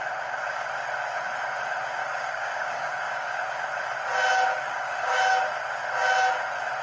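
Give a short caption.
HO-scale Bachmann GE ES44AC diesel locomotive's DCC sound decoder playing a running diesel engine through its small onboard speaker, thin and without low bass.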